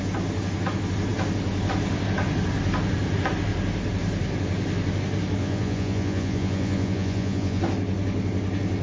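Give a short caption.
Paint spray gun hissing steadily as it sprays, over a steady low hum.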